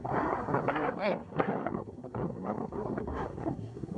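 Wind blowing across the microphone, a rushing noise that rises and falls in gusts.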